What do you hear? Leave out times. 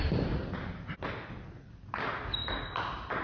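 Table tennis rally: the celluloid-type ball clicking off the bats and table, ringing in a large hall.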